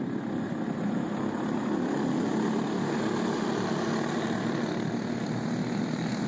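A pack of racing karts running together at speed on a dirt oval, their small engines buzzing as one steady, unbroken drone.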